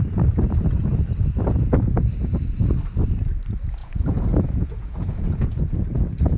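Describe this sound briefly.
Strong wind buffeting an action camera's microphone: a dense low rumble broken by many short crackles.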